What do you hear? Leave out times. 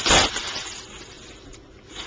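Heavy cardboard-and-plastic packaging being cut and pulled apart by hand: irregular rustling, scraping and tearing, broken by several sharp cracks.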